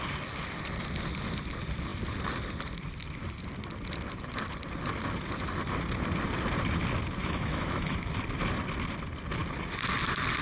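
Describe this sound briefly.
Wind rushing over the microphone and choppy water splashing close by, a steady noisy rumble.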